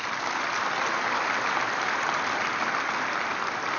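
A large audience applauding, swelling in at the start, holding steady, and easing slightly near the end.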